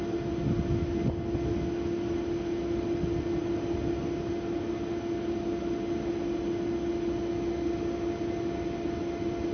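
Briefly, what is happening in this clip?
Gantry crane hoist machinery running with a steady hum and a strong continuous tone as it lowers an 80-ton stoplog on its wire ropes.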